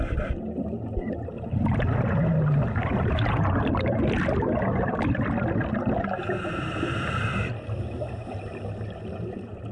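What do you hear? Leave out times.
Scuba breathing heard underwater through a regulator: a long rush of exhaled bubbles.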